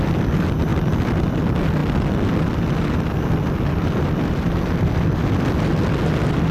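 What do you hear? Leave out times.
Hexacopter's six electric motors and propellers humming steadily, heard through its onboard keychain camera's microphone.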